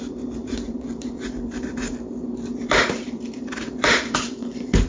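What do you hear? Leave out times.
Knife cutting food on a cutting board: scattered light taps and clicks.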